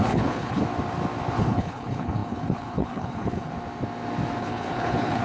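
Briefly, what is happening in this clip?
Rusty 2001 Carrier 5-ton cooling-only central air conditioner condensing unit running: a steady hum with several steady tones from the compressor and condenser fan.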